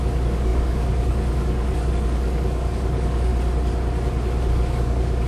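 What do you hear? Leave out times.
A large engine running steadily: an even, deep rumble with a constant hum above it.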